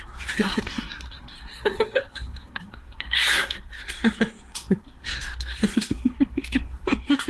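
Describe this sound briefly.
Close-up chewing and crunching of food, with scattered short clicks and crackles and a few brief soft voice sounds.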